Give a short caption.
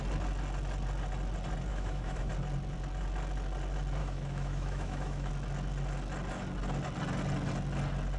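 Diesel engine of a Cat 289D3 compact track loader running steadily at working revs, a continuous low drone.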